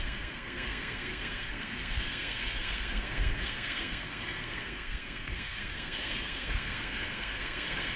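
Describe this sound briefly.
Skis hissing through fresh snow on a run, with wind rushing and buffeting the camera's microphone.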